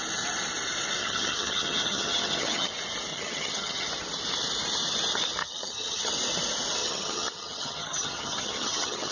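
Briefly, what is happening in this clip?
HO scale model diesel locomotives, nine coupled together, running on the rails.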